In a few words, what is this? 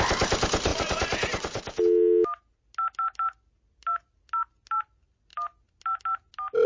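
telephone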